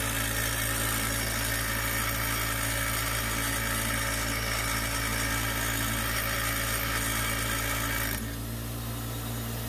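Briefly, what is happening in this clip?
Electric grinding wheel running steadily with a low motor hum.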